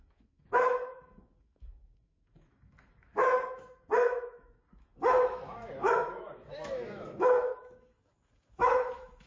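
A Standard Poodle barking at a visitor coming in the front door, about seven sharp barks spaced unevenly, a few of them close together in the middle. These are the barks of a dog that is fearful of visitors to the home.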